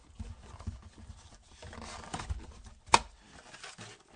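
A cardboard trading-card blaster box and its wrapped packs handled with gloved hands: rustling and scuffing of cardboard and foil wrappers, with one sharp click about three seconds in.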